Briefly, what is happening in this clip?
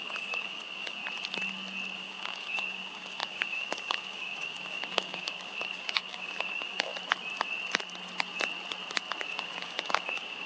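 Raindrops falling in sharp, irregular drips and taps over a steady, high-pitched chorus of frogs trilling.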